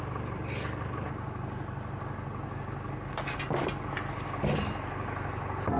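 Pitchfork and shovel working matted hay: a few sharp scrapes and knocks of the tools in the second half, the loudest about five and a half seconds in, over a steady engine hum.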